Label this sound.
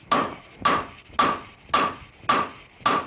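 hammer on anvil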